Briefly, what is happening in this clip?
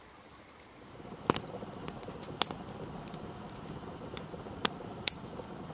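Wood fire burning, with scattered sharp crackles and pops from the logs over a steady hiss.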